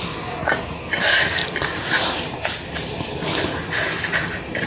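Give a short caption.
Hands mashing and kneading crumbly fresh cottage cheese (chhena) on a ceramic plate: soft, irregular rubbing and squishing with frequent small clicks and taps against the plate.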